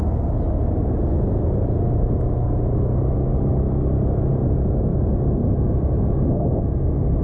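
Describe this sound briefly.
Suzuki Burgman 125 scooter's single-cylinder engine running steadily while riding, mixed with wind and road rush on the onboard microphone.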